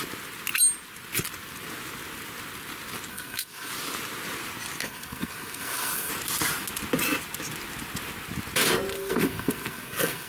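Firewood burning in a steel fire grill, crackling with scattered sharp snaps and pops. About eight and a half seconds in, a log is set onto the grill with a cluster of knocks and a brief metallic clink.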